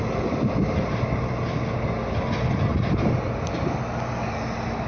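Engines of road-rail track-maintenance vehicles running steadily at a distance, a low, even hum.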